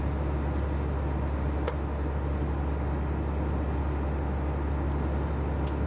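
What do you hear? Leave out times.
A fire truck's diesel engine running steadily, with a strong constant low drone.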